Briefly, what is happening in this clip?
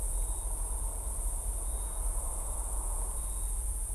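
Woodland ambience: a steady high insect chorus over a low rumble.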